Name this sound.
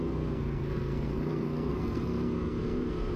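motorcycle engine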